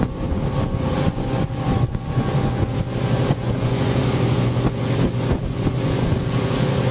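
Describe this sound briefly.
Motorboat engine running steadily at towing speed, with wind buffeting the microphone and the rush of the wake.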